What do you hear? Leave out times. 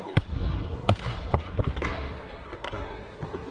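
Barbells and bumper plates knocking and clanging on lifting platforms around a busy weightlifting training hall, with several sharp impacts at irregular moments over the hall's murmur of voices.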